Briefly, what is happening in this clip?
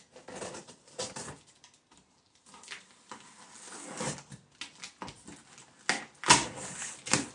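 Hands opening a cardboard box: irregular scraping, rustling and knocks of cardboard.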